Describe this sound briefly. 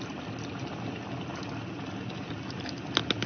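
Chicken curry broth boiling in an aluminium pot on the stove, a steady bubbling hiss. Over it come a few bursts of rapid sharp clicking clatter.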